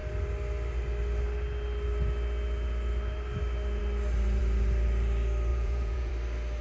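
Liebherr A 309 Litronic wheeled excavator's diesel engine running steadily, with a steady whine over the rumble. The engine note grows louder about four seconds in and eases off again near the end.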